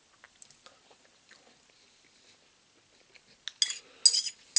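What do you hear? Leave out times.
A metal spoon clinking and scraping against a ceramic bowl while eating, in short scattered bursts with quiet gaps between.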